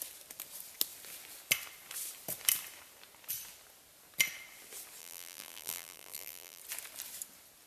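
Footsteps crunching through thin snow and dry brush on a forest floor, with a string of sharp snaps and knocks, the loudest about one and a half and four and a half seconds in.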